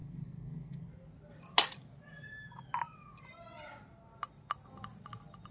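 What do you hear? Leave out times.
Small plastic toy kitchen pieces clicking and tapping as they are handled and opened, with a few sharp clacks as pieces are set down on a concrete floor.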